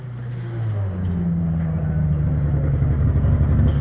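Race car engine running at a steady note, fading in over the first second.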